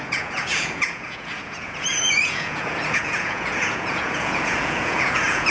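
A flock of gulls squawking, with many short, falling calls overlapping throughout as they crowd in for thrown bread. One higher, wavering call stands out about one and a half seconds in.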